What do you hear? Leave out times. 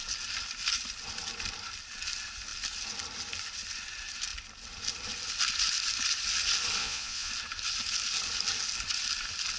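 Mountain bike tyres rolling over a trail thickly carpeted with dry fallen leaves, giving a steady crunching and crackling of leaves under the wheels.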